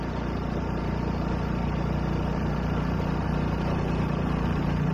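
Small boat's outboard motor running steadily under way, its hum slowly growing louder.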